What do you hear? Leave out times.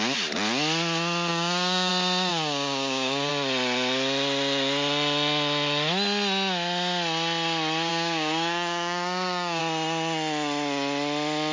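Husqvarna 562 XP two-stroke chainsaw revving up to full throttle and running flat out, its pitch sagging and recovering again and again as it works through wood.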